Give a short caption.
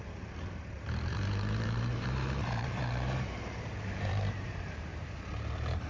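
Heavy diesel farm machine engine running and being revved, its pitch rising and falling again and again.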